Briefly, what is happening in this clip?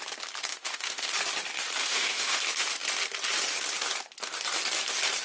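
Clear plastic polybag crinkling almost without pause as hands rummage inside it and pull out the kit's parts.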